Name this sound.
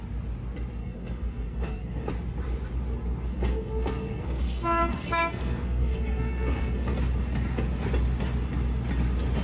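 train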